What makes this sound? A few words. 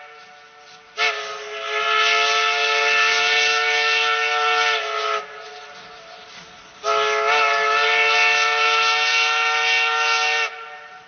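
steam whistle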